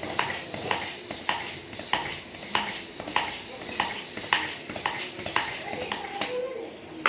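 Hand pump inflating a handball through a needle valve: a steady run of pump strokes, just under two a second, each a click with a puff of air. The strokes stop about six and a half seconds in, and a short, louder rush of noise follows near the end.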